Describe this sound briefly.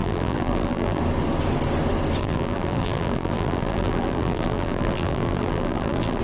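Close-up eating sounds: crunching of potato chips and chewing, heard as short scattered crackles and clicks, over a steady low hum.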